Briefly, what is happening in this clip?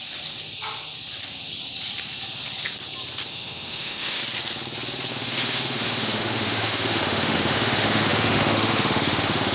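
Outdoor ambience with a steady high insect drone.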